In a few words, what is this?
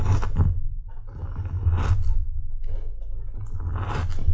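leather knife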